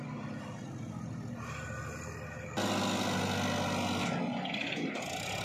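Sonalika DI 35 tractor's diesel engine running under load as it hauls a trolley heaped with sand over soft ground. The sound steps up abruptly in loudness about halfway through.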